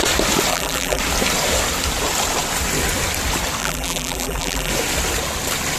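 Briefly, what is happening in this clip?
Shallow sea water lapping gently at the shore, a steady soft wash.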